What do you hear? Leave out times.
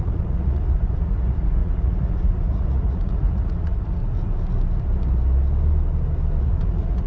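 Steady engine hum and road noise from inside the cab of a 2023 Toyota Tacoma SR with the 2.7-litre four-cylinder engine, cruising at a steady speed.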